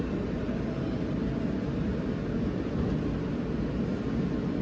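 Inside a moving New York subway car (R160): the steady low rumble of wheels on rail and the running gear as the train rolls toward a station.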